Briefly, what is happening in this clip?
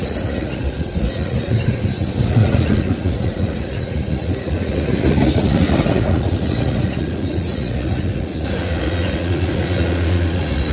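Freight train of tank cars rolling past at close range: a steady, loud rumble of steel wheels on rail, with repeated sharp clicks as the wheelsets pass over the rail joints.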